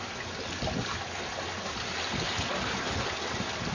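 Wind buffeting the microphone, irregular low rumbling over a steady rushing noise.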